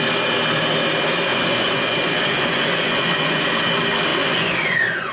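Moulinex Companion food processor running at its top speed (12) with the Ultra Blade, puréeing steamed apples and prunes: a loud, steady motor whine that winds down with a falling pitch near the end.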